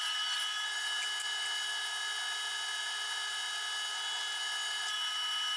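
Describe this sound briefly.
Blacksmith's forge running: a steady hiss from the fire and its air blower.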